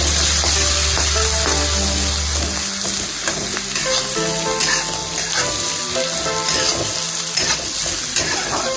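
Sliced onions and green chillies sizzling in hot oil in a metal kadhai, with a spatula scraping and tapping the pan as they are stirred: a light sauté.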